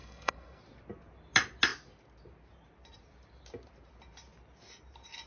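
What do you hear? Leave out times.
Metal utensils and dishes clinking and knocking now and then against metal trays, bowls and pots, some strikes ringing briefly.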